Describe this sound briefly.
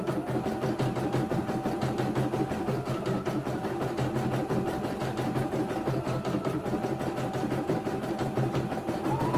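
CNY E900 computerized embroidery machine stitching a design: a fast, steady rattle of needle strokes, with a humming tone that shifts in pitch now and then. The machine is running smoothly, with no snags.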